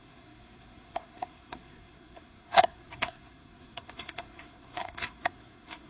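Scattered light metal clicks and knocks as a rotisserie motor is fitted onto the square end of a loaded spit and set on its stand, with a louder knock about two and a half seconds in.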